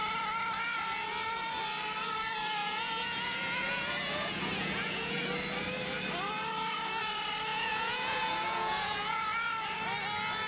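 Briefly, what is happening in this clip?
Several nitro RC late model cars' small two-stroke glow engines running at high revs, overlapping, their high pitch rising and falling again and again as the cars lap the oval.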